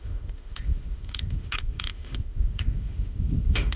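About ten sharp clicks and knocks at uneven intervals, over a steady low rumble.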